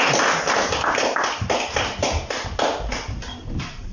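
Small audience applauding, the claps thinning out and fading away.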